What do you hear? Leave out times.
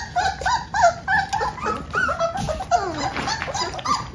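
A litter of young Rhodesian Ridgeback puppies whimpering and whining together, many high wavering cries overlapping, with rapid lapping ticks from puppies drinking at a bowl of milk.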